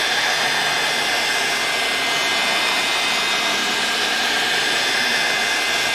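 A 1,500-watt Mastercraft heat gun running steadily, its fan blowing a constant rush of hot air with a faint high whine from the motor.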